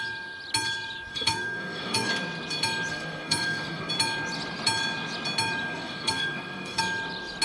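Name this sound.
crossing bell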